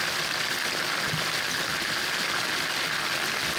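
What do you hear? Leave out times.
Bone-in, skin-on chicken thighs sizzling in hot oil in a skillet, a steady dense frying hiss as the skin crisps.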